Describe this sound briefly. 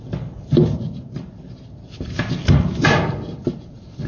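Red-handled offset aviation snips biting into a galvanized sheet-metal duct trunk to cut out a square opening.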